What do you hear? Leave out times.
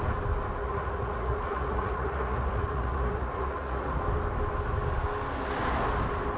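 Riding noise from a Lectric XP folding e-bike moving at a steady pace: wind rumbling on the microphone and tyre noise, with a steady whine held throughout.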